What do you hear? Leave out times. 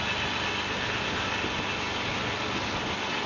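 Frick circular sawmill blade cutting through a pine log, with the Detroit Diesel engine that drives it running under load.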